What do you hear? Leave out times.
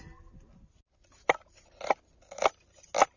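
Steel cleaver chopping red onion on a wooden cutting board.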